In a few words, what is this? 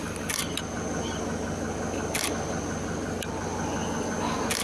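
camera shutter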